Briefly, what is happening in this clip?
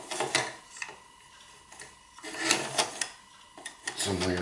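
Plastic and metal parts of a slide projector's slide-change mechanism being pushed by hand, giving intermittent rubbing, scraping and clicks as the actuating part is worked back and forth until it flips over to one side.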